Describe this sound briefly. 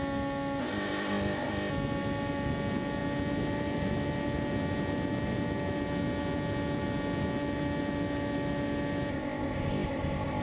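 Zagi RC flying wing's electric motor and propeller, heard from on board: a steady whine that climbs slightly in pitch.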